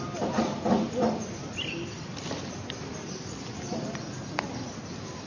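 Outdoor ambience of insects and birds, with a short burst of voice-like calling about a second in, a brief high chirp soon after, and a few light clicks.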